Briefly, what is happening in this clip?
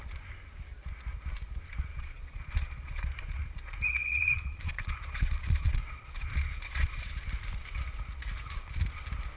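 Downhill mountain bike rattling and clattering over rough, rooty dirt trail at speed: constant irregular knocks and rattles from the bike, with heavy wind rumble on the helmet-mounted microphone.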